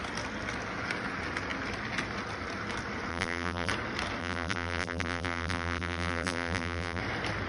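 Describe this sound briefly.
Model train rolling along its track: a steady running noise with scattered sharp clicks, typical of wheels passing over rail joints.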